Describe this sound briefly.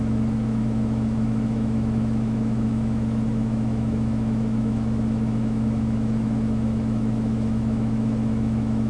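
A steady low hum, unchanging throughout, with faint hiss and no other events.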